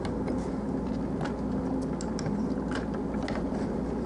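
Scattered light plastic clicks and taps, about eight, from hands handling a plastic Transformers Long Haul action figure, the sharpest about three and a half seconds in, over a faint steady room hum.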